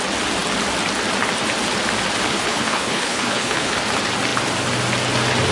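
Steady rain falling, an even hiss with scattered drop ticks. Low steady tones come in during the second half.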